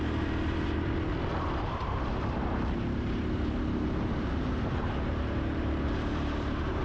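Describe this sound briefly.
Honda Super Cub C125's air-cooled single-cylinder engine and exhaust heard on the move, its note rising and falling with the throttle and gear changes, over steady wind and road noise.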